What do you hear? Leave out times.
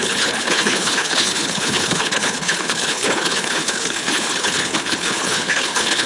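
Dime-size hail and rain pelting a Nissan pickup truck, heard from inside the cab: a loud, continuous clatter of sharp snaps on the hood, roof and windshield.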